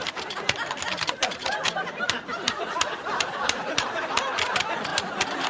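A crowd of many people chattering and laughing at once, with frequent sharp clicks scattered irregularly through it.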